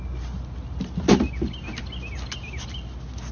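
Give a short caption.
Small bird chirping over and over, each call a short falling note, against a steady low background hum.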